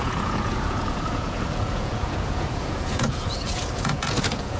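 Steady low rumble aboard a small fishing boat, with a few sharp knocks and clicks of gear being handled, about three and four seconds in.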